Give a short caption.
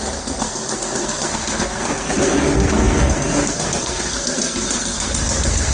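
A motorised LEGO steam locomotive runs along plastic track.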